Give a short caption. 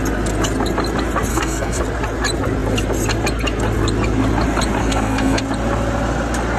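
Heavy diesel engine of a bulldozer running under load.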